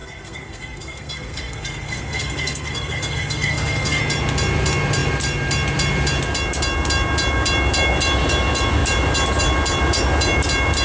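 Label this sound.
crossing bell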